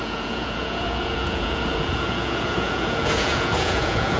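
Tokyo Metro 10000 series subway train pulling out of a station, a steady running rumble and hum that grows louder, with wheels clicking over rail joints a couple of times near the end.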